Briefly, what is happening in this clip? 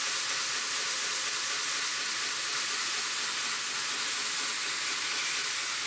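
Belt grinder grinding an AEB-L stainless steel knife blank: a loud, steady, harsh hiss of the abrasive belt on the steel.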